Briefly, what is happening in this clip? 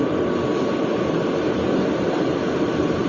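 Kitchen range hood's exhaust fan running with a steady, loud rushing noise.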